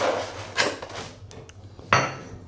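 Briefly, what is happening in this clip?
Ceramic cups, saucers and plates clinking and knocking as they are unpacked and set down one by one on a stone countertop, with longer stretches of rustling wrapping in between.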